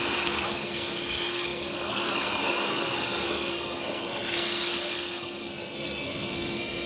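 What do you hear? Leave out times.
Vacuum cleaner starting up and running with a steady whine, its nozzle sucking loose swollen wood pellets and debris out of a pellet grill's hopper and auger tube.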